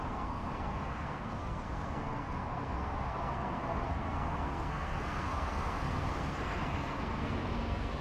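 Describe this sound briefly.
Street traffic: vehicles passing with a steady engine and tyre hum that swells and fades.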